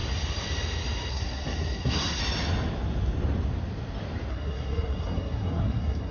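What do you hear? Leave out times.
Freight train of autorack cars rolling past with a steady low rumble.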